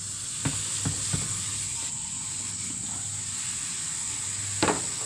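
Water from a garden hose running steadily into the plastic wash tub of a small portable twin-tub washing machine, a constant hiss, with a few light plastic knocks.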